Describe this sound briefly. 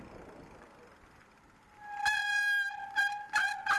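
Riding noise from a bicycle: steady wind and tyre hiss.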